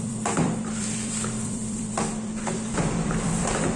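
Hands kneading a soft cornmeal dough in a plastic bowl: a few soft pats and knocks of dough and hand against the bowl, over a steady low hum.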